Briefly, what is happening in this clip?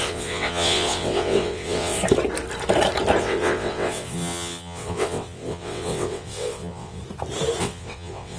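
Dog lapping coconut juice from a stainless steel bowl.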